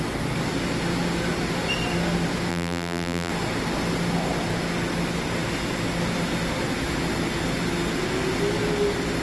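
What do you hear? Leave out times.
R211 subway train standing at the platform, its on-board equipment giving a steady hum with a few faint rising whines.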